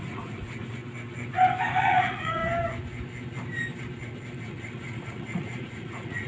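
A rooster crowing once, a little under one and a half seconds in, for just over a second, its call falling in pitch at the end. A steady low hum runs underneath.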